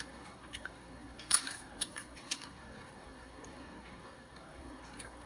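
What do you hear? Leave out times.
Biting and chewing a chicken nugget close to the microphone: scattered small mouth clicks.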